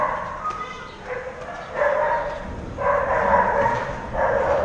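Shelter animals crying over and over at feeding time: drawn-out pitched whines or mewls, roughly one a second, several overlapping.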